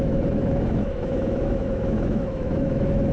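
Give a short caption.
Rental kart engine heard from on board, held at high revs along the straights.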